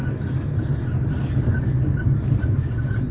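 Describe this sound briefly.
Car running at low speed, heard from inside the cabin: a steady low rumble of engine and tyres on the road.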